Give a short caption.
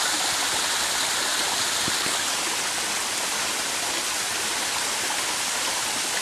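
Small waterfall spilling over rock ledges and splashing onto the stones below: a steady rushing hiss of falling water.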